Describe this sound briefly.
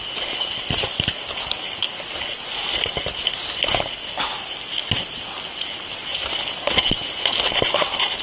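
Footsteps crunching in snow on a mountain trail, an irregular run of short crunches and clicks.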